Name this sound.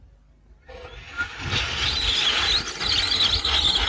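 hot air gun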